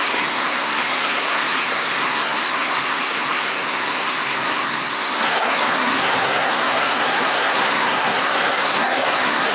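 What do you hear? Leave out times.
Shallow stream running over rocks and stones: a steady rush of water.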